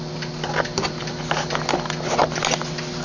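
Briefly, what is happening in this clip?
A steady low hum with scattered light clicks and knocks.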